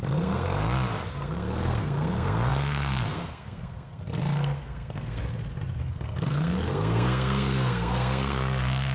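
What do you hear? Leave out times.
Off-road race buggy's engine revving up and down again and again as it works up a rocky hill climb.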